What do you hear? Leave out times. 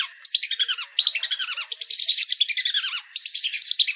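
Lesser whistling ducks calling.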